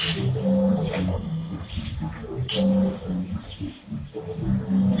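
Three sharp clinks or knocks of kitchen utensils on the counter, about two and a half seconds apart, over a low background murmur.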